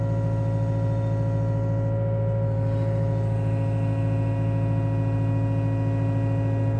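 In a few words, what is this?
excavator engine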